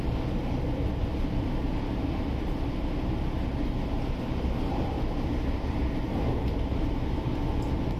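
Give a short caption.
Steady running noise inside an MTR Tung Chung Line train carriage travelling at speed.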